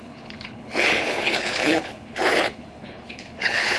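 Three noisy slurps of broth sucked from an opened balut (fertilized duck egg). The first lasts about a second and the other two are short.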